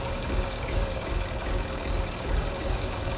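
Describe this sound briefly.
Tractor engine idling steadily, an even low rumble with a faint steady hum above it.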